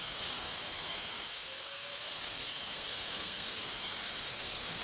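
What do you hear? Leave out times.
Corded electric grinder running steadily with a loud hiss as it abrades a surface.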